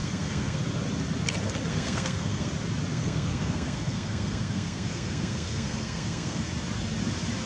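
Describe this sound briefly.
Steady low rumble of outdoor background noise, with a few short faint clicks.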